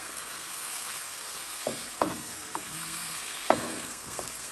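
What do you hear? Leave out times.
Chicken, peppers and peas sizzling in a sauce in a nonstick frying pan and being stirred with a spatula. A steady sizzle runs throughout, with a few sharp knocks of the spatula against the pan.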